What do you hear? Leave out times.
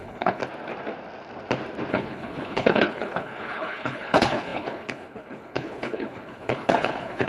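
Fireworks going off all around.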